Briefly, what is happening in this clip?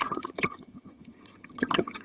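Water gurgling and sloshing in uneven surges around a submerged camera, heard from underwater, with many irregular sharp clicks and knocks.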